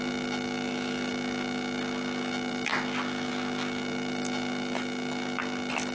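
Steady electrical hum under a few sharp clicks of plastic interlocking toy blocks being handled and pressed onto a model. The loudest click is about two and a half seconds in, with a few smaller ones near the end.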